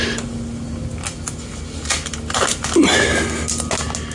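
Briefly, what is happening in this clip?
Clear packing tape being wrapped by hand around a motorcycle's front fork tube, crackling and clicking irregularly as it pulls off the roll and sticks.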